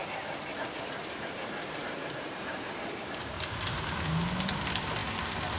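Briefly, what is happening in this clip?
Model train running on the layout.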